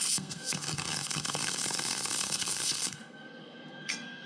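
MIG welder arc crackling as it lays a bead on thin sheet metal, on the welder's lowest heat setting, for about three seconds before it stops. A brief click follows near the end.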